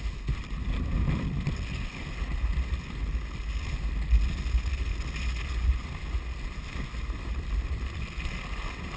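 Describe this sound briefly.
Dog sled gliding over snow behind a running dog team: a steady rushing hiss of the runners with low wind buffeting on the microphone, swelling briefly a few times.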